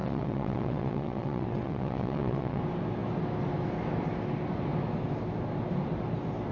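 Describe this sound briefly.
Scania P410 truck driving at a steady speed: an even drone of engine and road noise, with a faint constant whine over it.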